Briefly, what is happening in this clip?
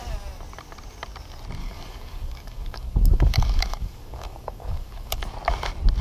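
Low rumble with scattered short clicks and knocks as the angler handles and reels a baitcasting reel.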